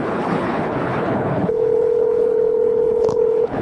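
Telephone line picked up: a hiss, then a steady telephone dial tone for about two seconds, with a click just before it cuts off.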